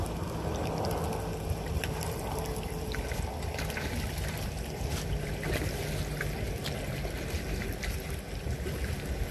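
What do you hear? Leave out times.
Steady, fairly quiet outdoor noise of wind and river water at the water's edge, with a faint low hum through the first part and scattered faint clicks.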